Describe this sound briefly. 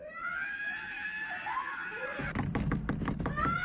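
A person screaming in long, drawn-out, high-pitched cries, two held screams one after the other.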